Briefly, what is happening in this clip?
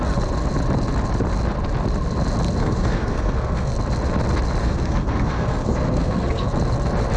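Loud, steady wind buffeting the microphone, with rumbling road noise from riding at speed in a road cycling race.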